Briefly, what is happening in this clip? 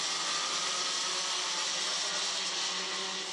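A pack of Rotax Junior two-stroke kart engines at full throttle, with many overlapping engine notes rising and falling as the karts accelerate and brake.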